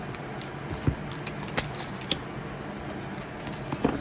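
A deck of oracle cards being handled and drawn from: a few short taps and snaps of card stock, over a steady low hum.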